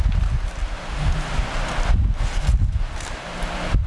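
Air buffeting the microphone: a loud, uneven low rumble with a fainter hiss above it.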